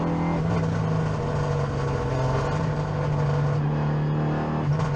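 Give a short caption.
Renault Mégane RS's turbocharged 2.0-litre four-cylinder engine under hard acceleration, heard inside the cabin: the pitch climbs through each gear and steps down at the upshifts.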